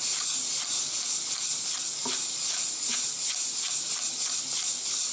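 Fine 2000-grit wet sandpaper rubbed by hand in quick circular strokes over the machined running face of a hydrostatic transmission part: a steady scratchy hiss with a stroke every fraction of a second. This is the final pass of resurfacing a gouged face.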